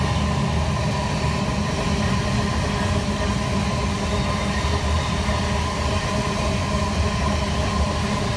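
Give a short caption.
Long iron-ore freight train's wagons rolling past on the rails.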